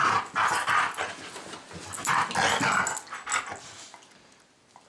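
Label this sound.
dog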